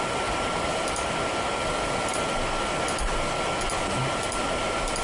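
About seven faint, light clicks at a computer, spaced irregularly, over a steady room hiss with a thin, constant high tone in the background.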